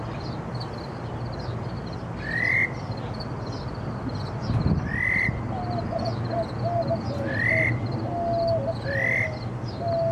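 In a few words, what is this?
mockingbird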